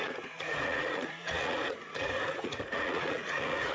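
Philips stick blender running in a plastic beaker, puréeing strawberries, blueberries and banana into a smoothie: a steady motor whine over the churning of the fruit, dipping briefly a few times.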